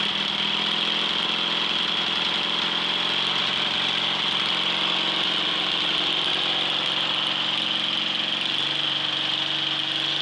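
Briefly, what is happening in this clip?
Small engine of a stripped-down riding lawn tractor running steadily.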